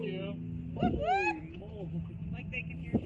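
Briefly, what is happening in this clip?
People's voices talking and exclaiming quietly over a steady low hum.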